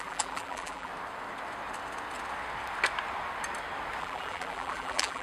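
A few sharp metallic clicks and taps as a screwdriver and small parts are worked on the opened clutch side of a Stihl 020 chainsaw, the loudest about two and a half seconds in, over a steady background hiss.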